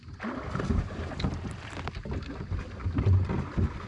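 Muffled rumbling and rustling of material rubbing against a covered camera microphone, with scattered knocks.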